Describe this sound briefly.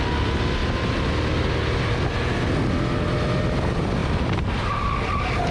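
Go-kart engine at racing speed, heard onboard, its revs dipping and climbing again as the kart goes through corners.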